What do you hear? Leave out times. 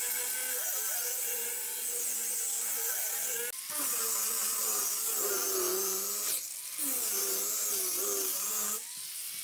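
Small electric angle grinder fitted with a sanding disc, sanding pine pallet boards: a steady high motor whine whose pitch wavers, broken by a few short gaps.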